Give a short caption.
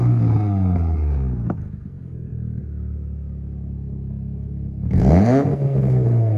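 Mitsubishi Lancer Evolution X's turbocharged four-cylinder, fitted with an Invidia N1 cat-back exhaust and an ETS 6266 Gen 2 turbo. It is given a few quick free revs from idle.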